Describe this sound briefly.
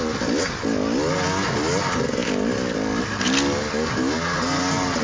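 Enduro dirt bike engine revved hard under load, the throttle opened and eased many times so the revs keep rising and falling, as the bike takes a run-up at an obstacle too steep to clear without momentum.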